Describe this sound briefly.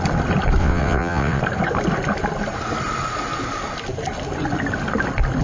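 Scuba diver breathing through a regulator underwater.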